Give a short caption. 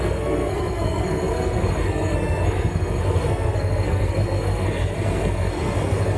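HO-scale BC Rail CRS20 model diesel locomotives running past with a train of cars: a steady low diesel rumble.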